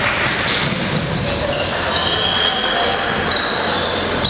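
Sounds of a basketball game in a hall: sneakers squeaking briefly on the hardwood court several times, with players' voices and general court noise, all echoing.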